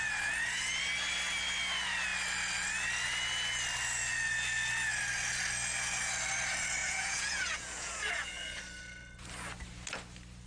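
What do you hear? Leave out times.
Large circular saw with a wide shoe cutting the birdsmouth seat cut across a whole stack of rafters in one pass. Its high whine dips in pitch and recovers as the blade loads in the wood.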